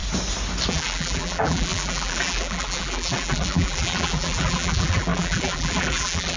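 A litter of seven-week-old puppies scampering and scuffling on a laminate floor: their claws and paws make quick, irregular clicking and pattering. There is a short squeak about one and a half seconds in and a louder scuffle near the end.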